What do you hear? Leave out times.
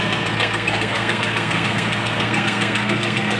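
JCB 3CX backhoe loader's diesel engine running steadily, heard from the operator's cab while the backhoe digs.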